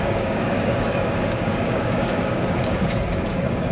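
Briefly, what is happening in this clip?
Steady road noise of a car heard inside the cabin: engine and tyres running on a sanded road, with a few faint ticks.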